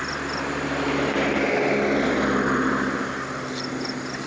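Hiss from an amateur FM radio receiver tuned to the International Space Station downlink, with no signal coming through between the astronaut's transmissions. The hiss swells about a second in and fades again near the end, over a faint steady low hum.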